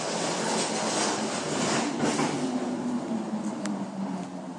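Scania G400 truck with a refrigerated trailer driving slowly past at close range, its diesel engine running under a loud rush of mechanical and rolling noise.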